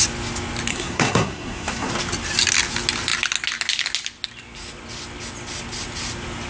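Aerosol spray paint cans hissing in short bursts, with a single clunk about a second in.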